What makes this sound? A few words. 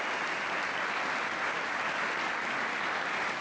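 applause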